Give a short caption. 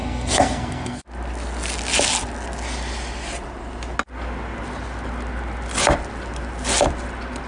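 Chef's knife chopping onion on a wooden cutting board.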